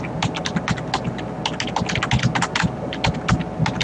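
Computer keyboard typing: a quiet, quick, uneven run of keystrokes as a password is entered.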